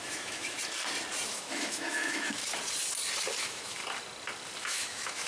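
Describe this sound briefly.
Scattered faint clicks and light metal taps from a go-kart engine's cylinder head being handled and lined up over the cylinder studs.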